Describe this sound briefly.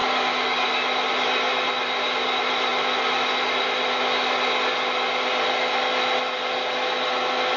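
Machinery running steadily: a rough mechanical drone with several fixed whining tones over it, unbroken.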